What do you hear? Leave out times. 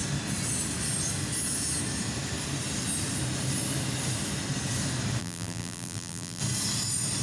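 Double-stack container train cars rolling past at trackside: a steady low rumble of wheels on rail with frequent short clicks.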